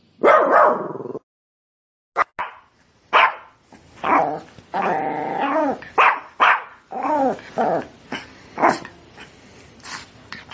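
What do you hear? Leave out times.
A dog barking. A few drawn-out, wavering yelps and single barks come with silent gaps between them.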